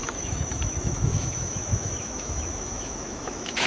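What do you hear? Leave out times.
Steady high-pitched insect chorus.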